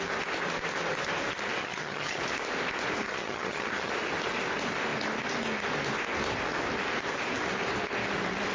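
Audience applauding: steady, dense clapping from a crowd of spectrators that breaks off abruptly near the end.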